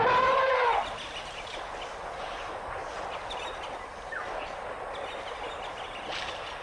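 African elephant trumpeting once, a loud call about a second long that rises and then falls in pitch. After it comes a steady outdoor hiss with a couple of faint bird chirps.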